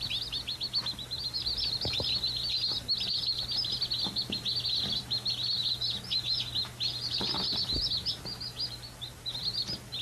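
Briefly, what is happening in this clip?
A group of day-old White Australorp chicks peeping.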